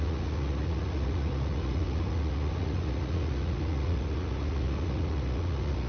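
A steady low hum with an even hiss over it, with no separate knocks or strokes.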